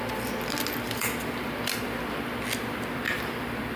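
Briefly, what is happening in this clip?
A handful of small, sharp metal clicks as a key on a split key ring is handled and turned over in the fingers.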